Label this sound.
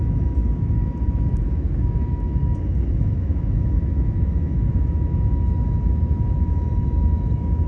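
airliner cabin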